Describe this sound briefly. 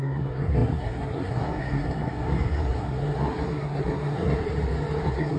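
Chuo Line commuter train running slowly, heard from inside the car: a steady low rumble of wheels on rail with a low hum, and a couple of low knocks.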